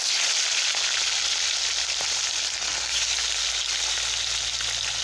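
Rohu fish steaks rubbed with salt and turmeric sizzling in hot oil in a wok as more pieces are slid in, a dense steady crackling hiss that swells slightly just after the start.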